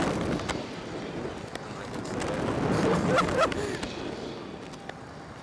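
Wind rushing over the SlingShot ride's onboard camera microphone as the capsule swings. It surges at the start and again about two and a half to three and a half seconds in, with a short voice cry from a rider during the second surge.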